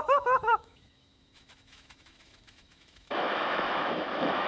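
A high-pitched voice repeats "goodbye" for about a second. Then come a few faint clicks, and about three seconds in a loud, even static hiss from blank videotape starts and cuts off abruptly at the end.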